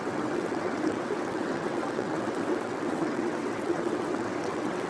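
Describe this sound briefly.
Shallow stony creek flowing and spilling over a small weir: a steady rush of water.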